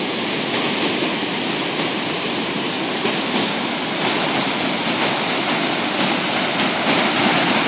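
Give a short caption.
Floodwater rushing steadily over a low concrete river weir, the river swollen after heavy rain.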